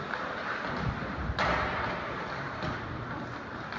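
Ice hockey game play in a rink: low thuds and one sharp crack about one and a half seconds in, over a steady background hubbub.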